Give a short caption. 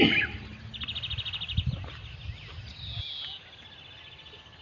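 Small songbirds singing.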